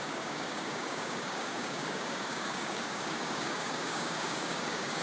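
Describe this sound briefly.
Stream water cascading over rocks in a small waterfall, a steady rushing splash that does not change.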